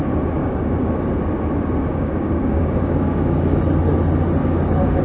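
Diesel passenger train running along the line, heard from inside the carriage: a steady rumble of wheels on rail and the underfloor engine. About two and a half seconds in it grows a little louder, with a steady low hum coming up.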